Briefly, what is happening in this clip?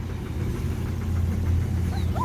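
Great Bernese puppies (Great Pyrenees × Bernese Mountain Dog) faintly whimpering.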